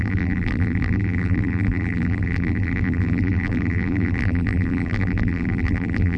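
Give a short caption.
Steady wind rumble on the microphone of a camera moving along a bridge path, with a faint steady high whine.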